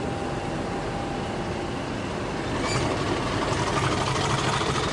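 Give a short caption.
Class 50 diesel locomotive hauling a train on the adjacent line, its engine working and its wheels running on the rails.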